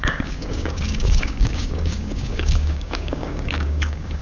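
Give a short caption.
Close-miked chewing and biting of a baked empanada, the pastry crust giving soft crunches and wet mouth sounds.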